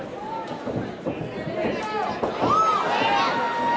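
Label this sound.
crowd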